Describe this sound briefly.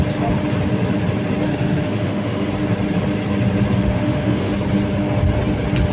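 Steady low mechanical hum, like a running fan, in a small room.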